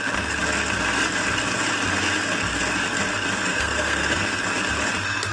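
Kalita NEXT G electric coffee grinder running, its ceramic burrs grinding coffee beans with a steady whine; it stops with a click near the end.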